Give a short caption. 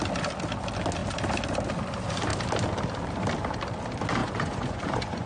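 A small motor running steadily with a constant whine, with rattling and a few sharp knocks over it.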